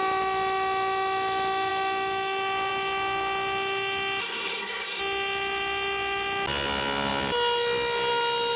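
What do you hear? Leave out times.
Cicada calling: one loud, steady whine with its pitch creeping slightly upward.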